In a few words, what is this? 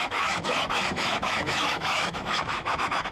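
wood scraping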